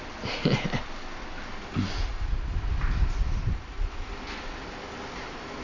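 Hands rubbing and kneading hair and scalp in a vigorous head massage, with scratchy rubbing noises and a low rumble that is loudest a couple of seconds in.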